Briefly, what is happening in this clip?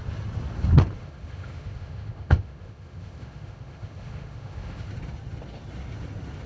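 Blizzard wind buffeting a microphone that has lost its wind shield.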